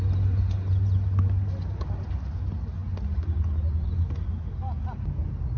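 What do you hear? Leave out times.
Tennis rally: sharp pops of rackets striking the ball and the ball bouncing on the hard court, back and forth.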